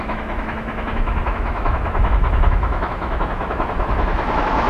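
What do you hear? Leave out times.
A train running with a steady rumble and hiss.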